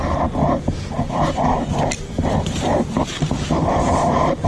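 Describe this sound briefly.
Rough, scratchy rumbling from a faulty camera microphone, mixed with the rubbing and tugging of nylon backpack straps being pulled tight.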